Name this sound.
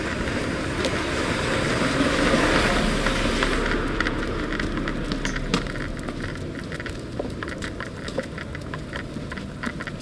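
passing vehicles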